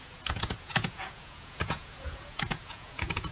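Computer keyboard typing in short bursts of a few keystrokes, with pauses between the bursts.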